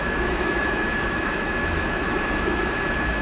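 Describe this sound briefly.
Drill boring a hole through steel flat bar with a twist bit, running steadily while cutting, with a thin high tone held throughout.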